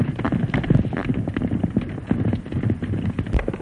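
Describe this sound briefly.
Horses galloping, a fast run of hoofbeats that swells louder several times as the riders come close, with a few separate sharp cracks among them.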